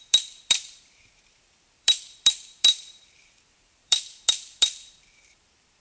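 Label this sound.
hammer and chisel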